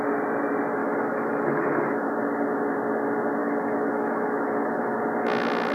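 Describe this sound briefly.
Steady hum with hiss, holding an even level throughout.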